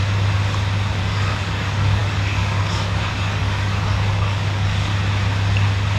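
Heavy rain hissing steadily, with a steady low hum underneath and a few faint slurps of noodles being eaten.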